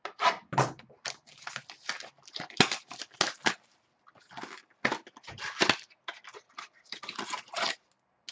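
Trading card packaging being handled and torn open: plastic wrapper crinkling and tearing, and cardboard rustling, in quick irregular bursts.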